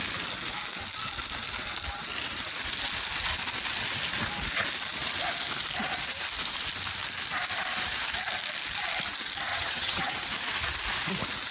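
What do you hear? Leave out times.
Garden hose spraying a jet of water onto grass: a steady hiss and spatter of water.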